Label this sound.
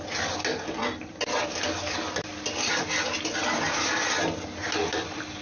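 stirring spoon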